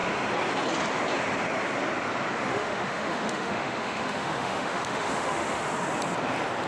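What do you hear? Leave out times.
Kumamoto City streetcar running past close by.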